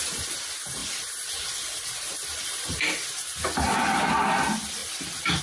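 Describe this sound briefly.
A wooden spoon knocks a few times on a cast iron skillet.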